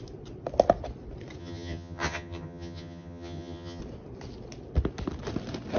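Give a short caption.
Crinkling and rustling of a clear plastic bobo balloon and tulle being handled.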